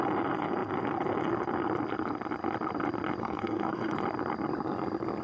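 A thin tube worked into the soft resin honey pots of an itama stingless-bee nest, giving a steady, wet crackling noise.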